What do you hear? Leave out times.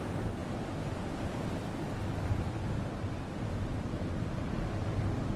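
Steady rush of big surf breaking, mixed with wind on the microphone.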